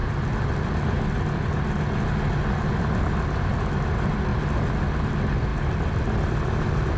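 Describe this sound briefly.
Suzuki GrassTracker BigBoy's single-cylinder engine running steadily at cruise, under a steady rush of wind and road noise.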